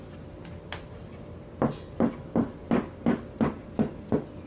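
Rapid knocking on a hard surface: eight sharp knocks in quick succession, about three a second, starting a little under two seconds in.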